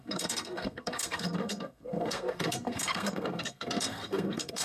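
Miniature hand water pump being worked by its handle: rapid clicking and rattling in bursts, with short breaks about every two seconds.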